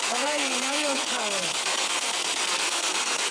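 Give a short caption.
Loud, steady radio static hiss from a small LCD radio played through a cube speaker, used as a ghost-hunting spirit box.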